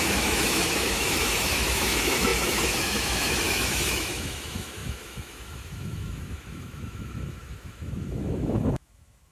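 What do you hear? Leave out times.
SNCF BB 75000-class diesel locomotive passing close by with a train of tank wagons.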